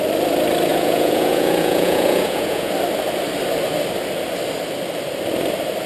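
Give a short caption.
Go-kart engine heard from onboard, revving up and easing off again and again as the kart laps.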